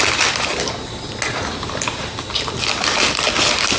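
Paper burger wrapper crinkling in the hands, with quiet close-up chewing of a cheeseburger; the crinkles come as a scatter of small crackles, thickest at the start and again past the middle.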